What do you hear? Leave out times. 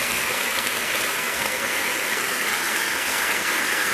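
Four 12 cm cake fountains burning together: a steady spraying hiss that slowly sinks in pitch.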